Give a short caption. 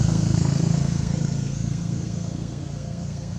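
A motor vehicle driving past.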